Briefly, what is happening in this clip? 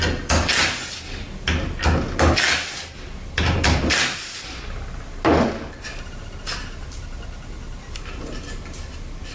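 Cordless impact driver run in a dozen or so short bursts, backing out the bolts that hold an automatic transmission's oil pump halves together.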